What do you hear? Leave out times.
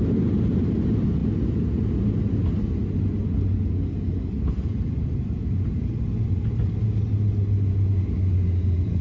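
Boeing 737-700 landing, heard from the cabin over the wing.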